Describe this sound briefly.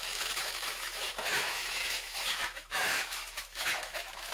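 Latex modelling balloons rubbing and scraping against each other and the hands as they are twisted and locked together, a continuous rough rub broken by many short sharp scrapes.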